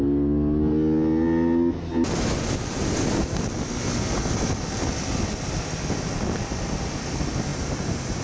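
Motorcycle engine accelerating, its note climbing steadily, then cut off abruptly about one and a half seconds in. After that, steady wind rush and road noise over a motorcycle running at speed.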